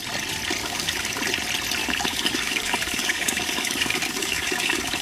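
Spring water running steadily out of a short pipe and splashing onto stones.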